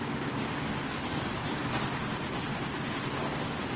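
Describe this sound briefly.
A steady, unbroken high-pitched insect trill.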